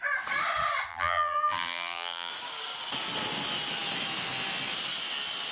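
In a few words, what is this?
circular saw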